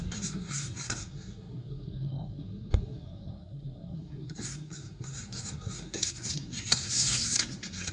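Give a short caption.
Silicone pastry brush stroking oil over a paper liner in a metal cake pan.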